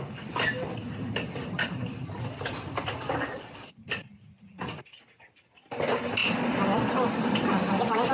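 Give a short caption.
Metal clanking and rattling from cattle shifting against steel headlock stalls, scattered knocks throughout.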